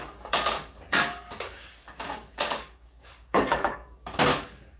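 Tableware clinking: utensils knocking against dishes in about half a dozen sharp, irregular clinks, some with a brief ring.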